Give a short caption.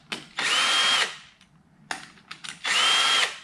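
Cordless drill backing out the clutch spring-plate screws on a Ducati wet clutch. It runs in a string of about a dozen short bursts, each whine rising as the motor spins up.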